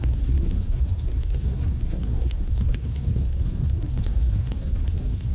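Night nature ambience: a cricket chirping in short, high, evenly spaced chirps, two or three a second. Underneath are a low rumble and scattered sharp ticks and pops.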